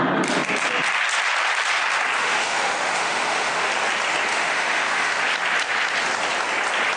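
Audience of a large hall applauding a finished talk, a dense, even clapping that starts suddenly and keeps on steadily.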